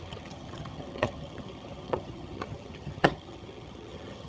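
A few light clicks and knocks at uneven intervals, the loudest about three seconds in.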